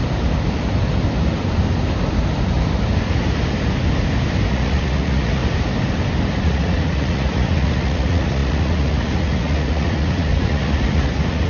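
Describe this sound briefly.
Tahquamenon's Upper Falls, a wide waterfall, pouring over its ledge into the plunge pool in a loud, steady rush of water.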